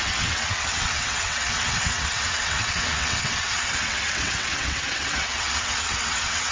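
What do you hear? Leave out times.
Einhell Herocco 18 V brushless cordless rotary hammer drilling into reinforced concrete, hammering steadily without a pause.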